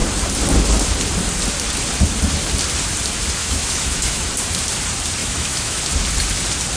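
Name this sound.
thunderstorm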